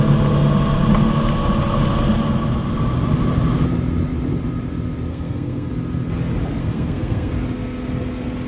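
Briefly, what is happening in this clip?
225-horsepower outboard motor running steadily at speed, driving the boat on plane.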